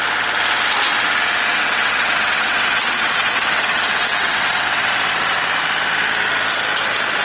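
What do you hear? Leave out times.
John Deere 790 compact tractor's three-cylinder diesel engine running steadily, with a steady high whine over it.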